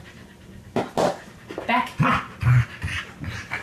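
A Pembroke Welsh corgi panting with its mouth open, broken by a sharp click about a second in.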